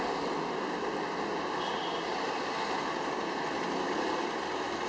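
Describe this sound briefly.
Steady engine and road noise of a moving jeepney heard from aboard, with other jeepneys running close alongside.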